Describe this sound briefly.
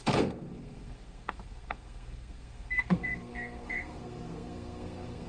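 Hamilton Beach microwave oven: a few loud clunks from the oven being handled.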